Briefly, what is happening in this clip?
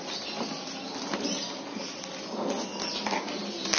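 Packing tape and plastic wrapping being handled.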